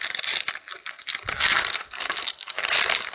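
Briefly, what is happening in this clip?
Trading-card box topper wrapper being torn open and crinkled by hand, in a run of scratchy tears and rustles.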